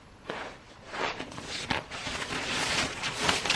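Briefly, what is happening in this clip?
Rustling and crinkling of a white protective bag as a laptop is slid into it.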